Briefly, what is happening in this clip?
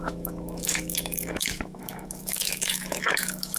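Close-miked eating sounds of meatballs in tomato sauce and spaghetti being bitten and chewed, with frequent short, irregular mouth clicks.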